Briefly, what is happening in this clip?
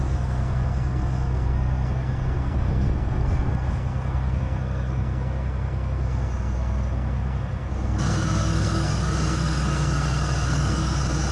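A crane's diesel engine running steadily with a deep drone, heard from inside the operator's cab.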